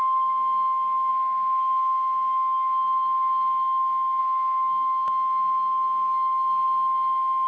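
NOAA Weather Radio 1050 Hz warning alarm tone: one loud, steady, single-pitch tone held unbroken, with a faint click about five seconds in. It is the alert tone that announces a National Weather Service alert message is about to be read.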